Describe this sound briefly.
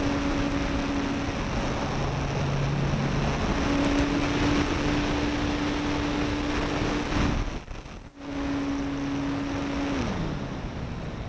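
Electric motor and propeller of an E-flite Apprentice RC airplane droning at a steady pitch, with the pitch dropping and rising as the throttle changes.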